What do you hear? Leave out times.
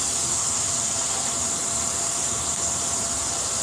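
Hoover Air Steerable upright vacuum cleaner running steadily, its motor giving a high hissing whine as it sucks up debris.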